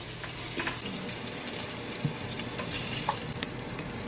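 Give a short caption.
Food frying in a pan, a steady sizzle with a few light utensil clicks.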